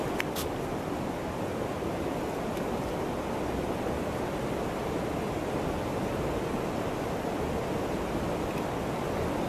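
Steady rush of flowing river water, an even hiss that holds at one level throughout, with a couple of light clicks just after the start.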